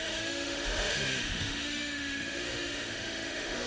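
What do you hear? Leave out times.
KTM 250 EXC two-stroke dirt bike engine under hard riding.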